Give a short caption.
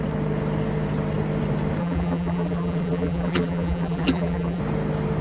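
Steady sound of vehicle engines idling, in three stretches split by abrupt cuts.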